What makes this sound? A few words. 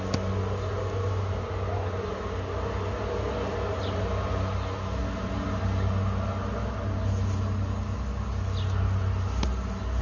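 rumble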